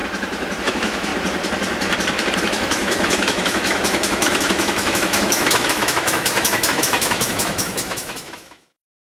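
Steam-hauled passenger train passing close by, the wheels clicking rhythmically over the rail joints, the clicks coming thicker as the coaches go past. The sound fades in at the start and fades out near the end.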